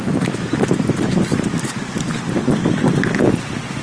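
Wind and handling noise rumbling on a phone's microphone as it is carried at a walk, with irregular knocks.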